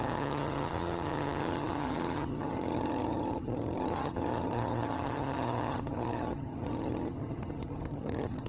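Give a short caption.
Engine of an off-road racing machine at full effort on an ice track, revving up and dropping back again and again.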